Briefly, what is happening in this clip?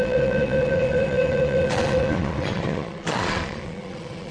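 Door-closing sequence on an MTR East Rail Metro Cammell EMU.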